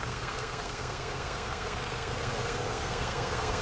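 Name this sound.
diesel locomotive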